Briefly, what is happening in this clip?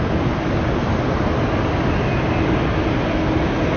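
Airbus A300 cargo jet landing: steady jet engine noise with a faint whine.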